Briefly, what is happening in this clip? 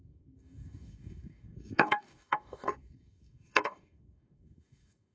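2x4 lumber boards being set down and stacked on one another, wood knocking against wood with a short hollow ring.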